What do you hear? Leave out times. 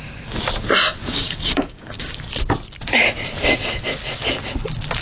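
Raw, partly frozen tuna head being pried and torn apart with rubber-gloved hands: irregular rubbing and scraping of glove on skin and flesh, with a few sharp clicks and straining breaths.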